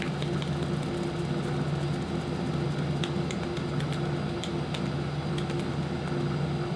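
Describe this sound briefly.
Fingertips rubbing and kneading a client's damp hair and scalp in a head massage, soft and close, over a steady low hum from room equipment such as a fan or air conditioning.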